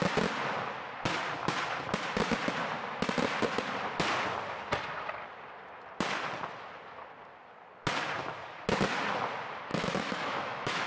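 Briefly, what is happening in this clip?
Daytime aerial fireworks shells bursting in the sky.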